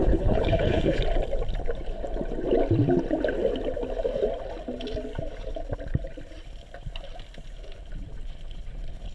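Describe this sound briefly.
Underwater camera audio as a snorkeler swims: water gurgling and rushing around the camera.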